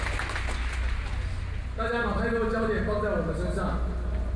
Sunflower Movement, The Sunflower Movement (aka Occupy Parliament) is an ongoing student and civil protest in Taiwan, currently centered at the Legislative Yuan. More than fifty thousand people attended, Commander (college students) are speech